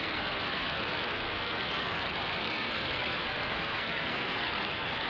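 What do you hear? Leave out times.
Loud, steady hiss of static that sets in abruptly and stays completely even, covering any other sound: the noisy audio track of a cheap lighter spy camera.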